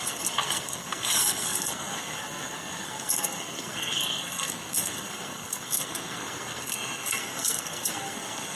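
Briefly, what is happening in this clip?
Knife chopping fresh herbs on a wooden cutting board.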